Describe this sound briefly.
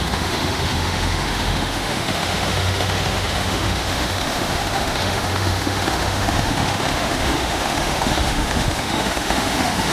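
Water falling from an artificial rock waterfall fountain and splashing steadily into its foaming pool.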